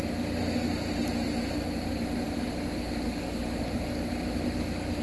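Steady hum with two low steady tones over a rushing noise: the equipment of parked electric trains running while they stand in a rail yard.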